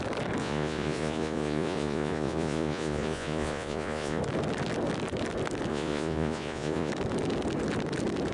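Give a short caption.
Steady wind noise buffeting the microphone of a 2007 Triumph Sprint ST 1050 motorcycle riding at road speed, at a constant level.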